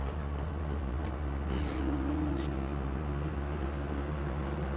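Bus engine and road noise heard from inside the passenger cabin of a moving bus: a steady low drone with no sudden events.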